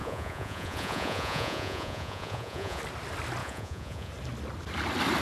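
Sea waves washing ashore, swelling twice, with wind buffeting the microphone.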